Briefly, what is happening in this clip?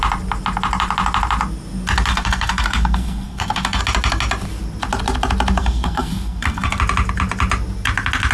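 Typing on a GK61 60% mechanical keyboard fitted with KTT Grapefruit linear switches: fast bursts of keystrokes clacking.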